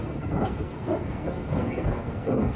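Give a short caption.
A train heard from inside the passenger car: a steady low rumble with irregular clicks and knocks as the wheels cross rail joints.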